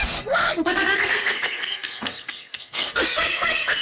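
High-pitched, squeaky giggling: a run of short rising-and-falling squeals with little clicks between them.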